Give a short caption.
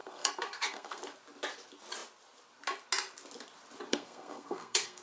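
Tyre levers and other metal tools clinking and knocking against a scooter wheel rim while a tyre is worked onto it by hand, in irregular sharp taps.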